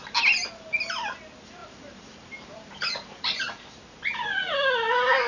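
French bulldog whining and crying to be let out of her crate: a few short squeaky cries, then from a little past halfway a long wavering whine.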